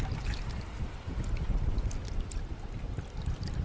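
Shallow seawater sloshing and splashing around wading legs and a shovel digging into the sea bottom for shellfish, with a steady low rumble of wind on the microphone.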